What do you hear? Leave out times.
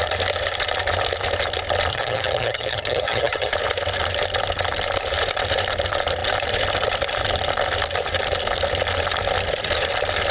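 Loud, steady noise of a mountain bike ridden over a rough trail as picked up by a bike-mounted action camera: wind on the microphone and the rattle of the bike and camera housing over the bumps, with constant small clicks and knocks.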